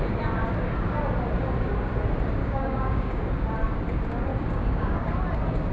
Kaohsiung Station, Taiwan - soundwalk
Toward the station hall, From the station platform